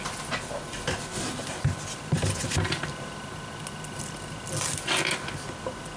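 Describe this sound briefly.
Light clicks and taps of metal tweezers and fingertips handling a tablet's display panel and frame.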